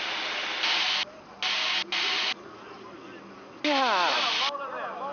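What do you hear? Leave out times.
Lockheed C-121A Constellation's four Wright R-3350 radial piston engines and propellers droning through a low flypast.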